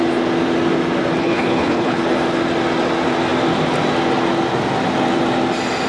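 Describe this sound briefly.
Radio-controlled model trucks running on an indoor track in a busy hall, under a steady wash of hall noise.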